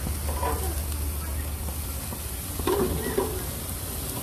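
Chicken pieces sizzling on the grate of a gas grill as metal tongs turn them over: a steady frying hiss.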